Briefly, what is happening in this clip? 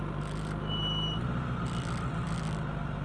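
Engine of the vehicle carrying the camera, running at low speed in traffic.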